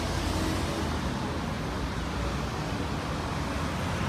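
Street traffic: cars driving past on a city street, a steady mix of engine hum and tyre noise. A single short click sounds near the end.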